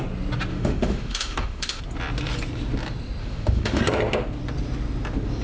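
Irregular clinks and knocks of a utensil against the food processor's bowl and a pan as its contents are scooped out, over a steady low hum.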